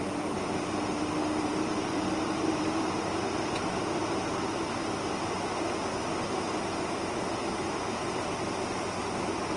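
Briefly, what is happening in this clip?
Steady cabin noise inside a Boeing 747-400 as it taxis, with the engines at low taxi thrust under the hiss of the cabin air conditioning.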